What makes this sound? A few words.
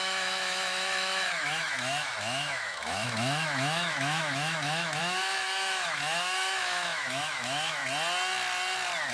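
chainsaw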